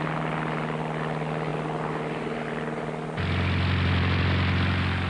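Single-engine light propeller aircraft engine droning steadily. About three seconds in it cuts abruptly to a louder, lower-pitched engine drone of a high-wing light plane running on a grass airfield.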